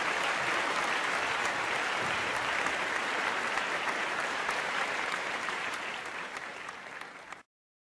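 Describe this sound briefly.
Audience applauding.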